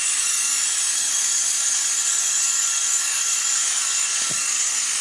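Electric drill running at a steady full speed with a high whine, boring a quarter-inch hole through the rubber tread of a dry-rotted ATV tire.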